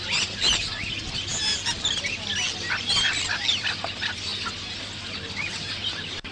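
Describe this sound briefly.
A flock of caged pet birds (budgerigars, zebra finches, conures and lovebirds) chirping and chattering together in a constant high twittering.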